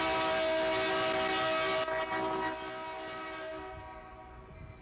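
Locomotive air horn of a Union Pacific freight train, several notes sounding together in one long, very loud blast that drops off about two seconds in and fades away by about four seconds in.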